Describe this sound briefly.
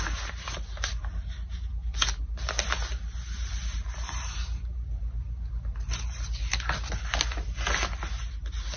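Glossy magazine pages being handled by hand: continuous rustling and crinkling of the paper as the hands rub and smooth the pages, with a few sharper crackles and the rustle of pages turning over.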